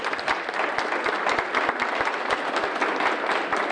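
Audience applauding steadily in a large hall, many hands clapping at once.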